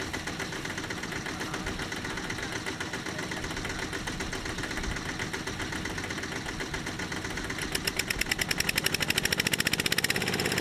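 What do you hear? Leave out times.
Single-cylinder diesel engine of a Kubota RT120 power tiller running steadily.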